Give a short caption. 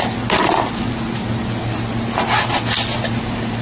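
Small knife slicing grilled chicken breast on a plastic cutting board: scattered short scraping strokes and light taps of the blade against the board, at irregular intervals, over a low steady hum.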